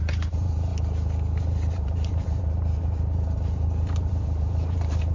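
Steady low drone of a car idling, heard from inside the cabin, with a few faint clicks over it.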